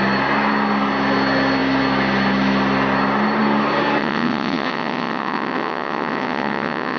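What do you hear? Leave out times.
Sanitaire SC679J commercial upright vacuum cleaner running steadily with a high whine.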